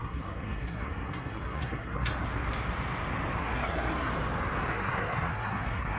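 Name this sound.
traffic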